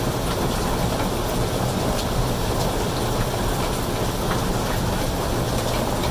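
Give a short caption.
Steady heavy rain falling on foliage and pavement, an even rushing hiss with scattered sharp taps of drops landing close by.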